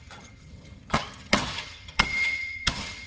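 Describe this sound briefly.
Hammer-and-dolly work on a heat-shrunk spot in a 1929 Ford Model A door's steel panel: a few single blows.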